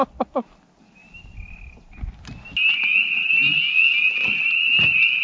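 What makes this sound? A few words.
frogs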